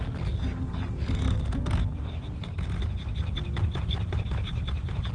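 Deering EDC Bushcraft knife shaving curls off a dry, spalted willow stick: a run of short scraping strokes, coming quicker near the end.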